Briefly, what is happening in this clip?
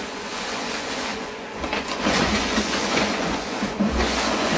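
Plastic packing wrap and cardboard rustling and crinkling as hands dig through a packed cardboard box, with a few sharp knocks now and then.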